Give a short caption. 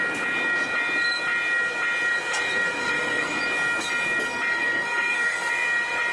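A GO Transit bilevel commuter train rolling past close by, its wheels making a steady rush on the rails. Several steady high-pitched ringing tones sound over it.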